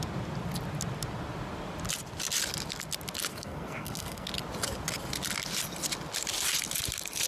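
Gold foil wrapper of a Ferrero Rocher chocolate crinkling and crackling as it is unwrapped by hand. It comes in two spells of crackling, starting about two seconds in and again about six seconds in, over a steady low rumble.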